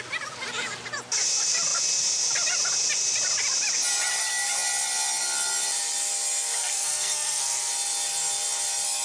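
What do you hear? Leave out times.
Bench masonry saw cutting a concrete paving slab.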